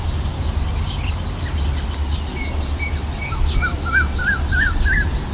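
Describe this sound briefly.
Small birds calling over low, steady outdoor background noise: a run of short chirps.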